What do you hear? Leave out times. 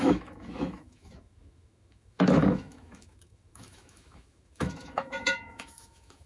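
Handling sounds on a plastic folding table: a padded carry bag is set down and opened with fabric rustling, and a cast iron Dutch oven, its lid and plastic containers are set down.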